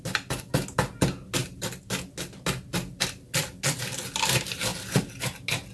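Wooden spoon stirring frozen blueberries in a stainless steel stockpot: faint, quick clicks and scrapes, about three or four a second.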